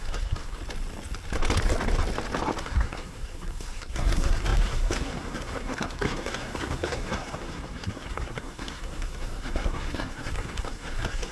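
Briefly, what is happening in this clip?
Mountain bike riding down a rough dirt trail: tyres rolling over dirt and rocks, the bike rattling and clattering over bumps, under a steady low rumble.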